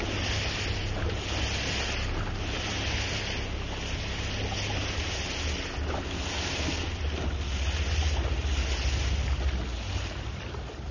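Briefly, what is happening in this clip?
Small fishing boat under way at sea: wind buffeting the microphone and water rushing past the hull over a low rumble.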